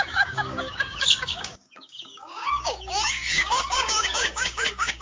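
A baby laughing and giggling in quick repeated bursts, breaking off briefly about one and a half seconds in before starting again.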